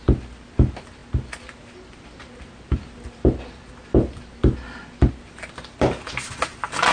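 Glue stick rubbed in quick strokes over a small cut paper piece on a cutting mat, with a short knock at each stroke about twice a second, pausing for a second or so partway through. Paper rustles near the end.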